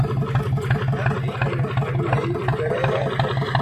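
Boat engine idling with a steady, even chug.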